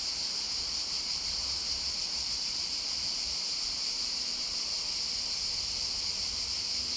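Steady, unbroken high-pitched insect chorus, with a low rumble underneath.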